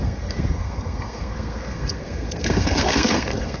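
Rustling and light clattering of gear in a plastic crate as a hand rummages through it, loudest for about a second past the middle, over a low wind rumble on the microphone.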